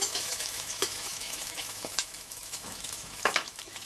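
Egg-dipped matzah rolls sizzling as they fry in hot oil in a stainless steel pan: a steady hiss with a few sharp pops and clicks.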